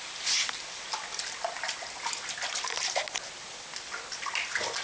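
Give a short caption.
A puppy eating from a stainless steel bowl: faint, irregular clicks and wet mouth sounds against the metal.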